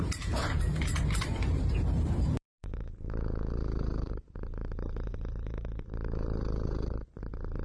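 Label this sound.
cat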